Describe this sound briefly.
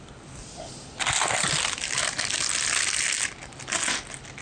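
Clear plastic bag crinkling and rustling in the hands as it is opened, in several bursts.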